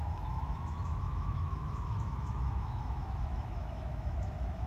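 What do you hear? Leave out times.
Emergency vehicle siren wailing.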